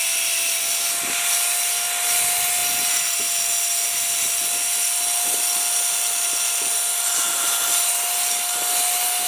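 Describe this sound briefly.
Dremel Saw-Max compact saw with a diamond blade cutting through a wetted ceramic mosaic tile sheet: a steady high motor whine over a gritty grinding hiss.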